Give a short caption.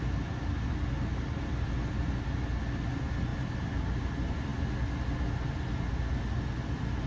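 Steady background hum and hiss of room noise, low and even throughout, with no distinct clicks or other events.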